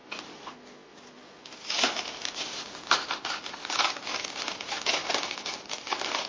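A thin wrapping sheet crinkling and rustling in a dense run of crackles as a chilled sheet of pastry dough is peeled off it and handled. It starts softly, grows loud about one and a half seconds in, and stops shortly before the end.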